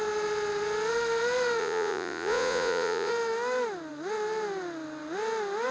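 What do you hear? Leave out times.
A racing quadcopter's brushless motors and propellers, heard from a camera mounted on the drone itself, whining loudly. The pitch rises and falls constantly as the throttle changes through turns.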